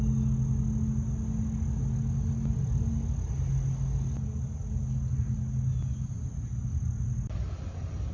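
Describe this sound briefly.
Crickets trilling steadily on one high note, with a low steady hum and rumble underneath.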